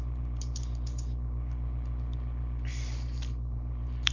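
Keystrokes on a computer keyboard as a short shell command is typed and entered: a quick run of key clicks, then a couple of single strokes, over a steady low electrical hum.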